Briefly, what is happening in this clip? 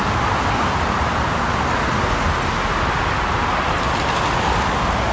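Steady road traffic noise from a highway bridge: an even rush with a low rumble and no single event standing out.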